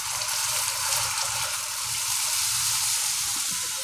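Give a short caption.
Water poured from a glass jug into hot, oily fried masala in a frying pan.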